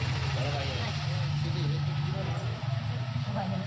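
A steady low mechanical hum under faint voices.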